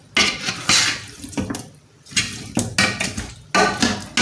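Ladle scooping boiled pineapple chunks and their liquid in a pot: a series of short wet splashes and knocks, about eight in all, the loudest near the end.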